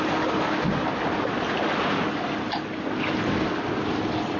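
Twin Honda outboard motors running under way with a faint steady hum, beneath the wash of churned water and wind on the microphone. A single sharp click sounds a little past halfway.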